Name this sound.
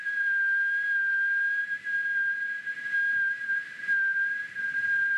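human whistle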